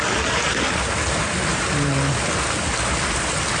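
Steady rushing hiss of running water from a garden stream.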